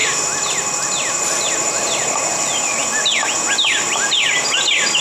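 Small birds calling repeatedly in quick downward-sliding notes, more densely in the second half, over a steady high-pitched drone. A single sharp tick comes just before the end.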